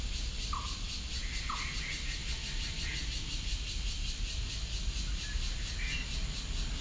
北岸道路, Touwu Township, Miaoli County - Next to the reservoir
Next to the reservoir, Traffic sound, The sound of birds, The sound of the plane, Binaural recordings, Sony PCM D100+ Soundman OKM II